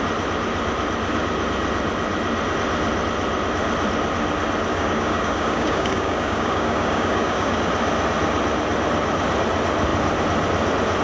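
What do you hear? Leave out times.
Diesel train engines running steadily at a station, a continuous mechanical drone with steady tones in it, growing gradually louder.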